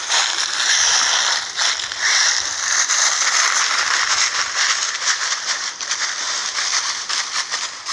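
Footsteps crunching and rustling through dry fallen leaves, dense crackling that dies away near the end.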